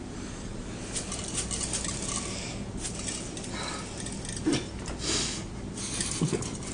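Cupcake-decorating sounds: a knife scraping and spreading frosting on cupcakes in a metal muffin tin, with scratchy bursts and a couple of light knocks on the tin.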